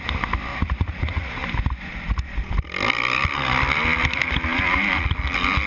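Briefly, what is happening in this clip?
Kawasaki KX250F four-stroke single-cylinder motocross engine running hard, its pitch rising and falling again and again as the throttle is worked. Wind rumbles steadily on the helmet microphone.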